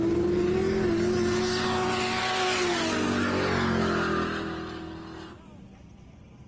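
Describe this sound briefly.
Two pairs of cars accelerating hard side by side in roll races, their engine notes climbing through the gears. First come a VW Golf R's turbo four and an Audi.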